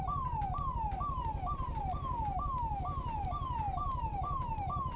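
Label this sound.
ambulance siren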